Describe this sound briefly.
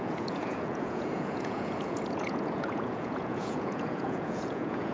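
Steady rush of a fast-flowing river's current, with a few faint ticks over it.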